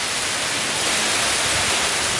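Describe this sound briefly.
Heavy rain pouring onto a wet road, a steady dense hiss.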